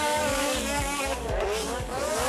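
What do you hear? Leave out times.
Several snowcross racing snowmobiles' engines revving hard together, their overlapping pitches climbing and falling again and again as the sleds accelerate, back off and take jumps.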